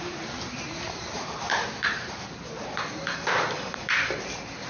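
Fingertip rubbing pencil graphite into drawing paper: a series of short rubbing strokes, about half a dozen, mostly in the second half, with one sharp click just before the end.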